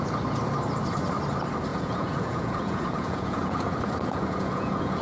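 Steady rumble of distant engines, with a few faint clicks and one sharp click about three and a half seconds in.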